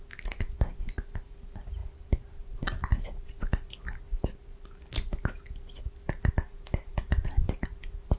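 Close-miked inaudible ASMR whispering, with no clear words, broken by many sharp wet mouth clicks.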